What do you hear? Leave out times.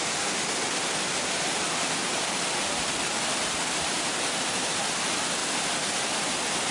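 Rushing water of a waterfall's cascades and rocky stream, a loud, steady rush.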